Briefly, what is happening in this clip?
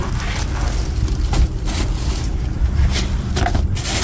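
Groceries being unpacked from insulated delivery bags: the bags' foil-lined fabric and plastic grocery sacks rustling, with scattered knocks as items are set down on concrete.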